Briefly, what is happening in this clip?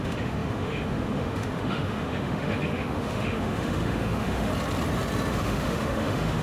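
Slow motorcade passing: police motorcycles, a police patrol car, a black limousine and black vans, their engines and tyres making a steady, gently swelling traffic rumble.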